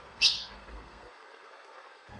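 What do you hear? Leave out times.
Female ultramarine grosbeak (azulão) calling.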